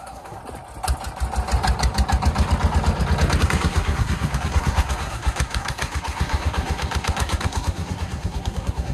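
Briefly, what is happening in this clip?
Single-cylinder diesel engine of a loaded công nông farm truck chugging with an even beat.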